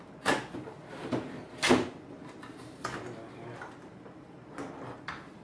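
Stainless steel top panel of a Scotsman ice machine being lifted and slid back off the cabinet: a series of sharp metal knocks and scrapes, the loudest about one and a half seconds in.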